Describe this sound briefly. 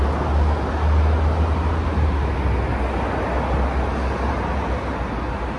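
Steady traffic noise from a busy multi-lane road below: the mixed sound of many passing cars' tyres and engines, with a strong deep rumble underneath.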